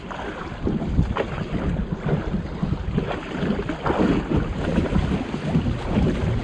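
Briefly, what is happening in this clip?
Wind buffeting the microphone over choppy sea, with irregular slaps and splashes of water against the boat's hull.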